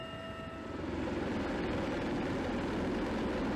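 Aircraft noise with a steady high whine, heard from inside a cabin, changes about a second in to louder, rushing engine and rotor noise of a V-22 Osprey tiltrotor flying low overhead.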